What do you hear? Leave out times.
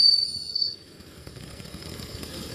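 Ground fountain firework whistling loudly.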